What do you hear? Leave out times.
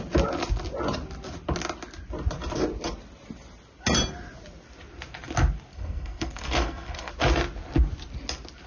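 Irregular knocks, taps and rubbing from hand work with kitchen things.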